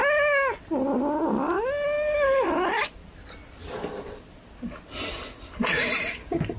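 Domestic cat meowing twice in drawn-out calls, the second longer, starting low and then arching up. A brief noisy rustle or clatter follows about five and a half seconds in.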